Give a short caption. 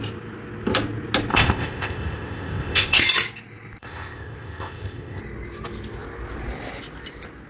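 Scattered metallic clinks and knocks of hand tools and suspension hardware being handled, over a faint steady hum.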